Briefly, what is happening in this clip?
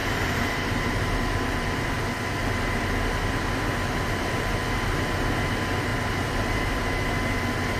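Steady hum and rumble of trains standing at a station platform, with idling onboard equipment and ventilation, and a thin steady whine running through it.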